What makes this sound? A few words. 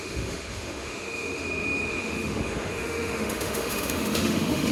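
vehicle engine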